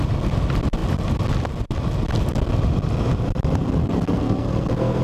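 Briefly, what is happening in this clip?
Kawasaki motorcycle riding on, its engine under heavy wind buffeting on the microphone.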